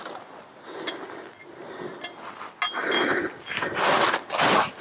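Small metal brake parts clinking against a cast caliper carrier, with a sharp ringing clink about three seconds in. Plastic parts packaging rustles near the end.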